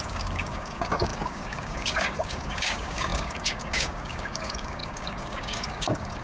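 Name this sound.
water splashing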